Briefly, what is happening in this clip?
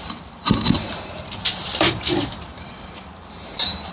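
About eight sharp metallic clinks and clanks of stainless steel cookware: a pot lid, mixing bowl and cooking utensil knocking against one another.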